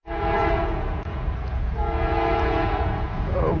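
Norfolk Southern diesel locomotive's air horn sounding a multi-note chord in two long blasts, over the steady low rumble of the approaching train. The sound starts abruptly a quarter second in.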